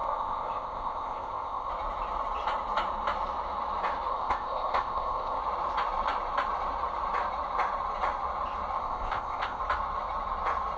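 H0-scale model of a Romanian 060-DA diesel locomotive running slowly with a steady diesel-style drone. From about two and a half seconds in, irregular clicks of its wheels crossing rail joints and points come over it.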